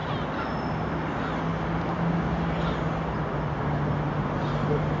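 A steady low engine hum over a constant background rumble.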